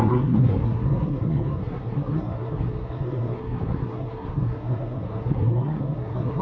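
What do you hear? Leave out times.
Passenger train running, heard from inside the carriage by the doors: a steady low rumble of wheels on track, with several brief sharper, higher noises over it.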